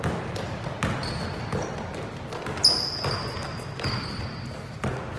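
A basketball bouncing on a hardwood gym floor in irregular knocks as it is dribbled and passed. Sneaker soles squeal on the boards about a second in, and again in a longer squeak from about two and a half seconds in.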